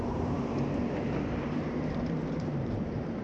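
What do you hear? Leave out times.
City street traffic: a steady noise of cars and other vehicles passing on a wide road.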